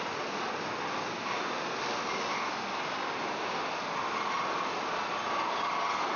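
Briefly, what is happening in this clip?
Goods wagons of a steam-hauled freight train rolling slowly past on jointed track, the noise growing louder.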